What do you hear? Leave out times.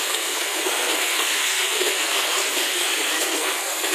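Water spray jets of an automatic external washer for 5-gallon water bottles, a steady hissing rush of spray as the bottles pass through.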